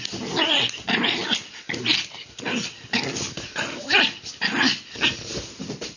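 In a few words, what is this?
dog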